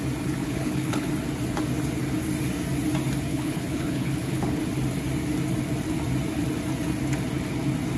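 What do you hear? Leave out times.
A steady low mechanical hum, the loudest sound, over faint sizzling from chicken and tomatoes simmering in a stainless steel pan, with a few soft clicks.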